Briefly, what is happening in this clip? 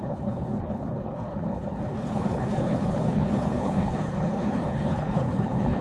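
Audi Q3 SUV driving on an open road: a steady hum of engine and tyre noise.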